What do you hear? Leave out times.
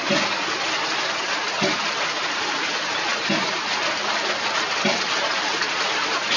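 Steady rushing, water-like noise.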